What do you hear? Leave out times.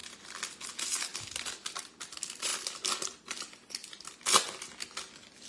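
Shiny foil wrapper of a Topps Stadium Club Chrome trading-card pack crinkling and tearing as it is ripped open by hand: a dense run of irregular crackles.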